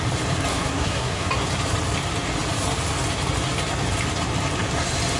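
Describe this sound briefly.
Thick, spicy chicken stew bubbling as it simmers in a pan, over a steady low rumble, with a wooden spatula stirring now and then.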